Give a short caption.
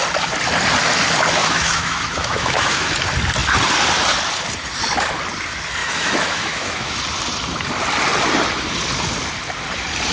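Ocean surf washing onto the beach, with wind buffeting the microphone.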